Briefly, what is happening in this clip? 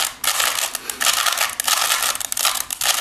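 A 3x3 Rubik's Cube being turned fast with finger tricks: a quick, continuous run of plastic clicks and rattles as the layers snap round.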